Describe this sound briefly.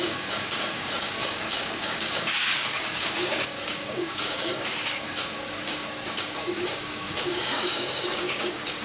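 Fullwood robotic milking unit running: a steady hiss of air and milk through the vacuum lines, with rapid, regular clicking over a constant machine hum.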